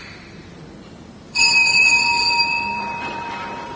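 A small bell struck once about one and a half seconds in, a clear ringing tone that fades away over about two seconds, rung as the priest enters to signal the start of Mass.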